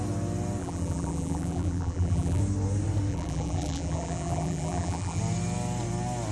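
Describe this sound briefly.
A small engine runs steadily at a constant pitch as a stand-on mower pulls away.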